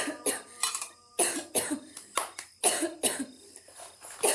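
A woman in a hard coughing fit: about a dozen sharp coughs in quick succession, bunched in short runs, stopping shortly before the end.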